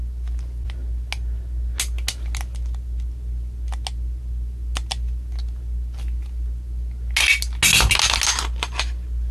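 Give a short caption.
Two Springfield Armory 1911 pistols handled, with sharp metal clicks and short rattles of slides, safeties and parts at irregular intervals.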